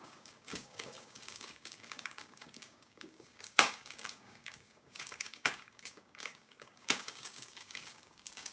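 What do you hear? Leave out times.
Plastic packaging crinkling and rustling as a laptop is unwrapped from its bag and sleeve, with sharp crackles.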